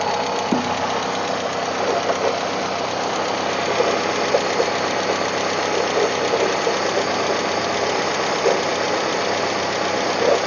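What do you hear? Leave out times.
Car engine running cold with a rapid ticking clatter from inside the engine, on an engine that is also using oil.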